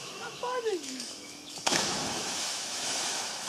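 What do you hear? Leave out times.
Long held yells from a person swinging out on a rope over a lake, two drawn-out cries.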